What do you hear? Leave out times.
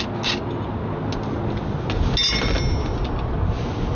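Cordless impact wrench hammering on a drive shaft bolt as the drive shaft is being unbolted for removal.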